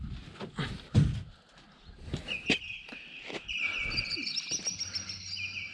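Small birds chirping and trilling in quick repeated phrases, starting about two and a half seconds in, after a few knocks and handling noises.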